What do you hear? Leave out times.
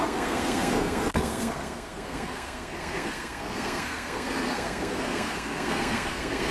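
Passenger train running through the station at speed.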